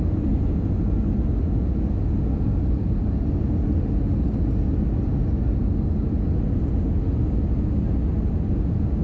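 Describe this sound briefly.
Airliner cabin noise heard beside the engine: the steady low roar of the jet engine and rushing air during the descent on approach to landing.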